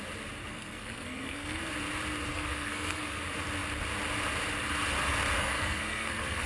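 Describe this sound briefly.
Snowmobile engine pulling away and building speed.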